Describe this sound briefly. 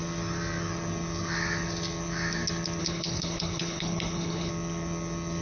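A steady low hum.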